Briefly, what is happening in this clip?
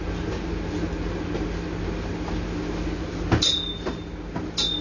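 Scania N280UD biogas double-decker bus engine idling steadily while the bus stands at a red light.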